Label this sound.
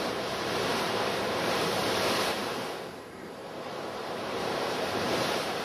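rushing noise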